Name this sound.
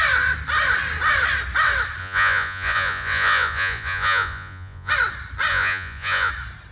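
crow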